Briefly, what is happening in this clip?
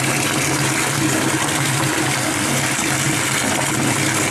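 Water pouring from a shower hose into a plastic bucket of water, a steady splashing gush.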